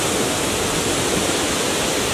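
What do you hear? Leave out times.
A waterfall rushing: a steady, unbroken noise of falling and splashing water.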